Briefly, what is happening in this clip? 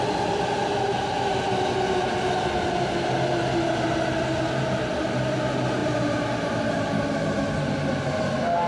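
JR East E233 series Keihin-Tohoku Line electric train pulling into the platform and slowing down. Its motor whine falls steadily in pitch over a rolling rumble, growing louder as it draws alongside.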